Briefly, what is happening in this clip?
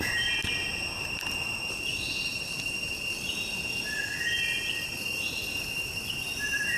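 Tropical forest insects, such as crickets or cicadas, drone steadily on several high tones.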